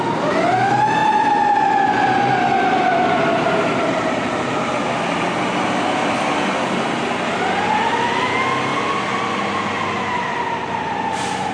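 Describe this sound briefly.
A fire truck's heavy engine pulling away under load.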